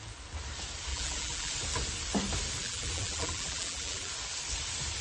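Diced onion, shallot, garlic, chili and red bell pepper sizzling in olive oil in a nonstick pan while being stirred with a silicone spoon. The sizzle grows louder about a second in, then holds steady.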